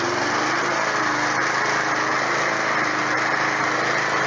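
Gas-powered walk-behind push mower's small engine running steadily, freshly started on the first pull of the recoil cord after sitting all season.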